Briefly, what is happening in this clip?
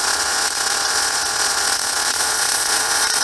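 MIG 250 welder's arc on thin steel exhaust pipe at a low setting of about 17 volts and low wire feed speed. It first strikes in several short sizzling bursts.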